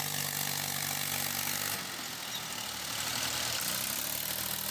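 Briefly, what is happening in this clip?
Mahindra farm tractor's diesel engine labouring under load as it tows a loaded trolley through deep mud.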